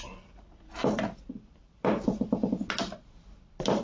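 Makeup bottles and compacts knocking and clinking as they are set down one after another, with a longer clatter in the middle as they bump against each other.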